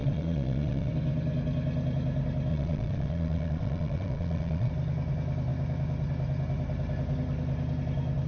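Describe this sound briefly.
1968 Ford Mustang's 289 small-block V8 running steadily at idle.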